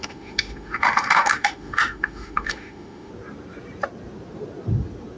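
Small plastic toy trains handled in the hands: a flurry of light clicks and rustles, then a single click a little later.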